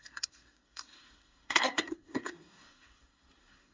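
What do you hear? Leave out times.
Metal camp cook pot and lid being handled.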